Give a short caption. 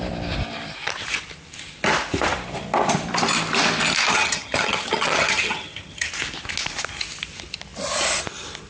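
Asian leopard cat growling.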